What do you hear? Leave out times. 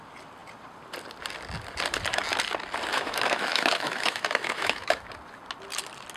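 Raccoon chewing potato chips.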